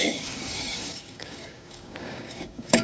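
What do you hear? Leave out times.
Knocks and light metal clinks as a truck's engine fan and fan clutch are worked by hand on the hub.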